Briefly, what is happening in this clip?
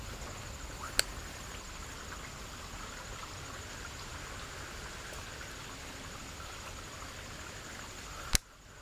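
Steady outdoor woodland noise with a high, even insect drone.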